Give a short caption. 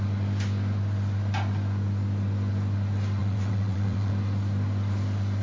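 A kitchen knife knocking on a plastic chopping board a few times.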